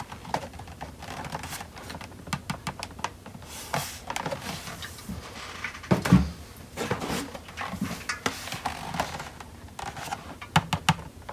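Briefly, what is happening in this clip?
Light taps and rustling from a hand handling cardboard cartons of small seltzer cans.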